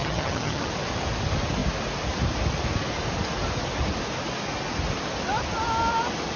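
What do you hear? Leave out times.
Mountain stream rushing in a steady, continuous cascade over boulders.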